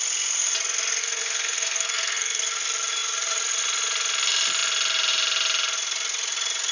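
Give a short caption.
A DeWalt DW788 variable-speed scroll saw running at a low blade speed, its blade cutting through 3/4-inch walnut with a steady buzzing rasp.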